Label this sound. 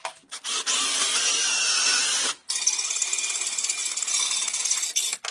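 power drill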